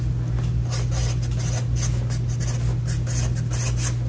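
Sharpie felt-tip marker writing on paper: a quick run of short strokes, over a steady low hum.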